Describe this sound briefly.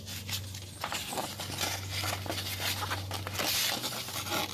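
A paper CD booklet pulled out and unfolded by hand: paper rustling with scattered taps and clicks, over a steady low hum.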